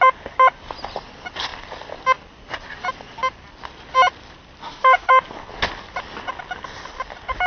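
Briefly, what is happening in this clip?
XP Deus metal detector giving short beeps, several in quick pairs, with the last few higher in pitch. This is the detector's target signal over buried metal.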